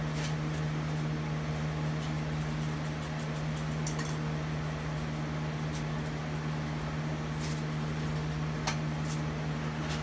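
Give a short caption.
A steady machine hum at one fixed pitch.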